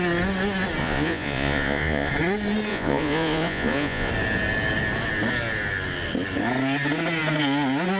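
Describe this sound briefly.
KTM 150 SX two-stroke single-cylinder motocross engine heard from onboard under riding load, its pitch rising and falling again and again as the throttle is worked, with a few stretches held at a steady pitch.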